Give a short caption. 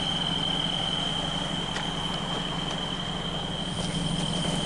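Night ambience: a steady, high-pitched trill of night insects, over a low steady hum like distant traffic.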